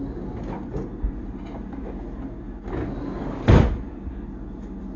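Soft handling sounds of refrigerated cinnamon roll dough being worked apart over a metal baking tray, with faint clicks and rustles. One sharp, loud knock about three and a half seconds in.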